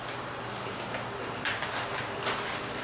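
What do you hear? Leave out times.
Close-miked eating sounds: soft chewing and mouth clicks.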